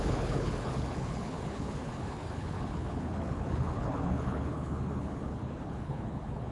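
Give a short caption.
Steady road traffic from a nearby highway.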